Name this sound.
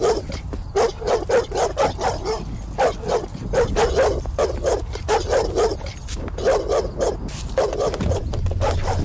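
dog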